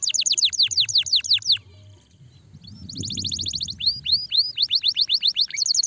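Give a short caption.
Domestic canary singing: long fast trills and rolling, high-pitched phrases, almost without a break.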